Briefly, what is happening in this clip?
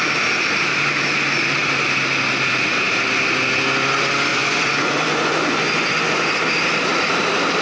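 Motorcycle riding at speed, picked up by an onboard camera: a steady rush of wind and road noise over the engine's hum, whose pitch climbs in a couple of steps as the bike accelerates.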